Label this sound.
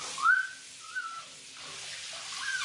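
shower sprayer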